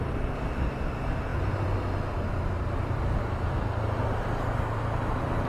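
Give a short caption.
Honda CB500F's parallel-twin engine running steadily at cruising speed under a constant rush of wind and tyre noise.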